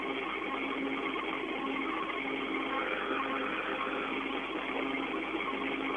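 Steady hiss of an open space-to-ground radio channel between transmissions, narrow like a telephone line, with a faint low hum underneath.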